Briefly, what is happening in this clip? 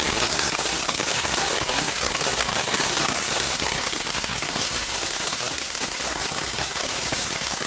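Steady wind rush on the microphone, mixed with continual crackling and rattling from a mountain bike rolling fast over a rough dirt trail.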